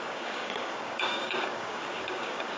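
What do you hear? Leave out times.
Steel cam sprocket of a double-roller timing set clicking and clinking against the camshaft nose as it is turned by hand to line its locating pin up with the hole in the cam. About a dozen sharp, irregular metal clicks, several with a short ring.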